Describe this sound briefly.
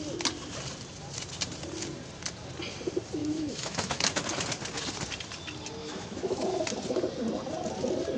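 Domestic pigeons cooing.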